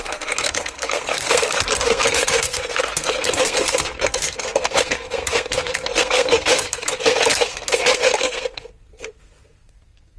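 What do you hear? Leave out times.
Small stones clattering against one another in dense runs of clicks, in four long spells with short pauses between.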